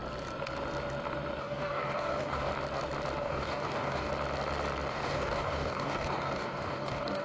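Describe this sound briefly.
A vehicle's engine runs steadily while it stands still.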